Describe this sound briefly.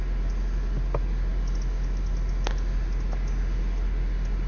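Steady low hum of a Mercedes-Benz C-Class idling, heard from inside the cabin, with a few faint clicks.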